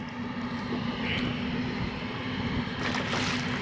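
A steady engine drone holding one even pitch throughout.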